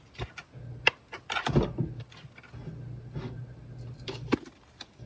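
Light clicks, taps and scrapes of a small metal tool and fingers on a plastic star projector housing, worked at to free a screw stuck inside. The sharpest click comes about a second in, with more near two seconds and again near four and a half.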